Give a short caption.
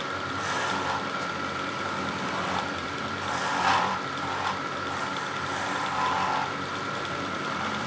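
Wood lathe spinning a small wooden spindle with a steady high hum.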